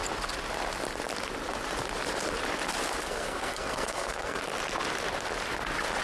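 People wading through dense, waist-high weeds and brush: steady rustling and swishing of stems and leaves against legs and clothing, full of small crackles and snaps, a little louder near the end.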